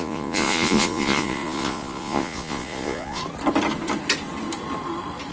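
Front-loading mechanism of a Pacific VHS video recorder taking in a cassette. Loud clicks come as the tape is pushed into the slot, then a motor whirrs with a short rising whine and a few more clicks as the cassette is drawn in and loaded.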